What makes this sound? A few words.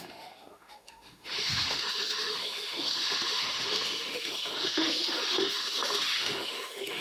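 running water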